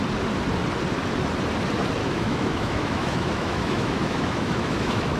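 Shallow mountain river rushing over a stony bed, a steady, even rush of water.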